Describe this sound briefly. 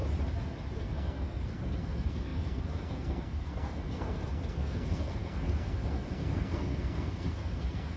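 Running noise of a Hankyu train heard from inside the car: a steady low rumble of wheels on the rails.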